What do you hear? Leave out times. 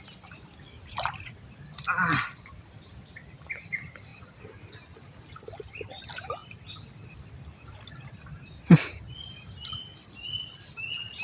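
Steady high-pitched insect drone over river water.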